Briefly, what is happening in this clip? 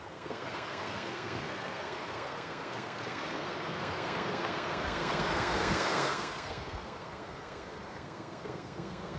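Small waves breaking and washing up a sandy shore.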